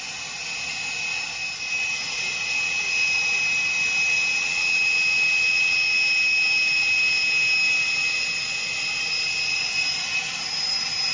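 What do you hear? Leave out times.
Twin Turbomeca Marboré turbojets of a Morane-Saulnier MS.760 Paris, heard from inside the cockpit.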